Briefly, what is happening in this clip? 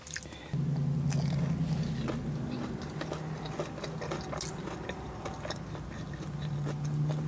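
A person chewing a mouthful of corn dog dipped in ranch, with small crunches and wet mouth clicks.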